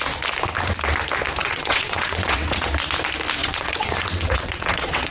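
Audience applauding: many hands clapping in a dense, uneven patter.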